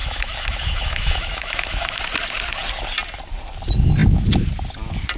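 Wind rumbling on the microphone in an open aluminium boat, with scattered light clicks and knocks, and a heavier rumble about four seconds in.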